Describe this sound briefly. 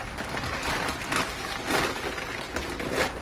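Stiff butcher paper crinkling and rustling as it is folded and tucked tightly around a smoked brisket, in an irregular run of crackles and clicks.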